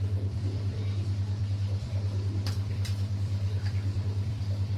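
Steady low hum with a slightly pulsing level, with two faint clicks a little under three seconds in.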